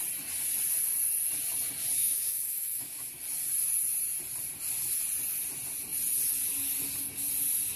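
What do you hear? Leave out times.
Narrow-gauge steam locomotive pulling away.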